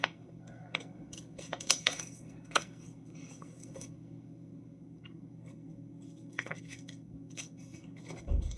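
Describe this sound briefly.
Scissors snipping through a sheet of paper in short, irregular cuts. A faint, steady low hum runs underneath.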